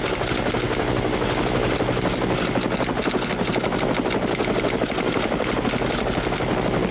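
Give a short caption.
Helicopter in flight, its rotor blades chopping in a fast steady rhythm over the drone of its engines.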